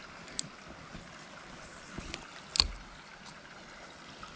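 Trout stream water running steadily, with a few short sharp clicks, the loudest nearly three seconds in.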